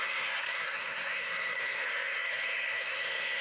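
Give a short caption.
HO scale model Burlington streamlined diesel passenger train running past, with diesel engine sound and running noise. It grows louder as the train draws near and passes.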